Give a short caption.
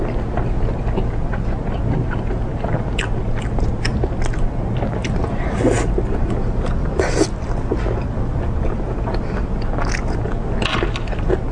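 Close-miked chewing and biting of food: irregular wet clicks and smacks from the mouth, over a steady low hum.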